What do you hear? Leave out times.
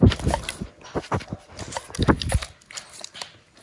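A coonhound sniffing and nosing at the camera at close range.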